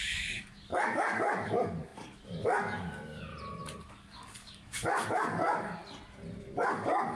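German shepherd barking in several bouts of rapid barks, a second or two apart.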